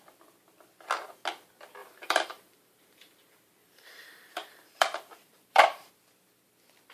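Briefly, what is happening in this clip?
Plastic toy hammer striking a pound-a-ball toy: irregular hard plastic knocks and clacks.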